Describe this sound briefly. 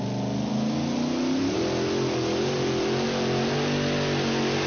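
Pulling vehicle's engine revving up.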